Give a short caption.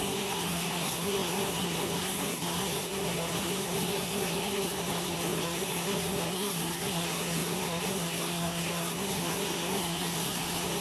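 Concrete mixer truck running steadily while it discharges concrete down its chute: a constant engine hum under a dense rushing, scraping noise.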